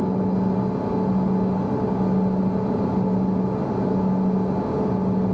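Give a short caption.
Cabin noise inside a jet airliner while taxiing: its engines running steadily.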